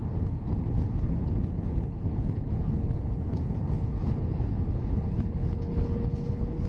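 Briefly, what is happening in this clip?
Airbus A320 cabin noise at a window seat on final approach and landing: steady engine and airflow noise with a steady hum.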